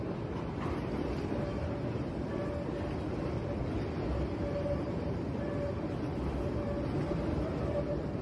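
CTA elevated 'L' train rolling slowly through a curved track junction: a steady rumble with a thin whining tone coming and going.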